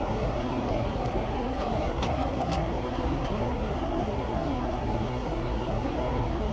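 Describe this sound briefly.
Steady rushing cockpit noise of a Boeing 737 in flight on approach: airflow over the nose and windshield with the aircraft's running noise beneath it. A few faint light clicks.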